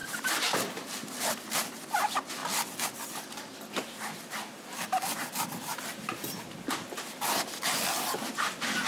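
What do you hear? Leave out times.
A large knife trimming the husk off a young coconut on a wooden chopping block: irregular chops and scraping cuts through the fibrous husk.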